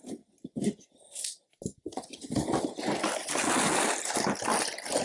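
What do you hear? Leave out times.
A cardboard LEGO set box being opened.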